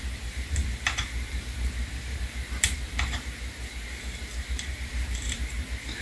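A handful of faint, scattered small clicks of metal tweezers tapping and picking at the drone's frame while a small rubber pad is pried off, over a low steady hum.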